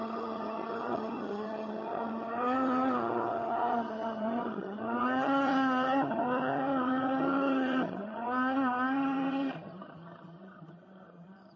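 Snowmobile engine climbing a steep snow slope. Its pitch rises and falls repeatedly as the throttle is worked between about 2 and 9 seconds in. The sound then fades away as the machine tops the hill and drops out of hearing.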